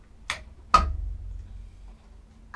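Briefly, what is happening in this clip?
Plastic cable connector being worked loose and pulled off a circuit board: a few sharp plastic clicks.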